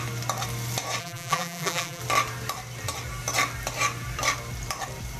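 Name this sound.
frying pan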